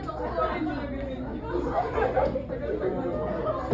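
Group chatter: many students talking over one another in a classroom, with no single voice standing out.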